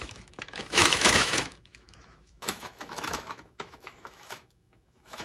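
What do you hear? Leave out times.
A paper takeout bag rustling and crinkling as it is handled.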